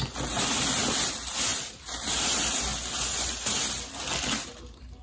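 Loud rustling and crinkling of packaging as clothing items are dug out of a bag, in two long swells.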